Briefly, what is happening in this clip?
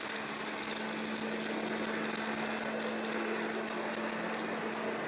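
Kirby G4 upright vacuum running over carpet, its motor humming steadily under a dense crunching and crackling as it sucks up debris.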